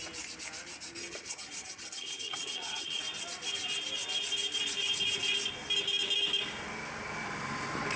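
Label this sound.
scrubbing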